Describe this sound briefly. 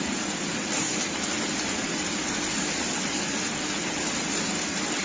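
Chicken wings and potato chunks sizzling steadily as they fry in a pan.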